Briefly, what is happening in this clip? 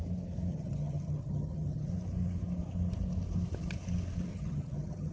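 Compact rice combine harvester's engine running steadily as it cuts ripe paddy, a continuous low hum.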